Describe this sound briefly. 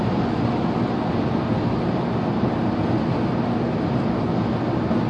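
Steady road noise inside a truck's cabin at highway speed, the tyres hissing on wet pavement, with a low steady engine hum underneath.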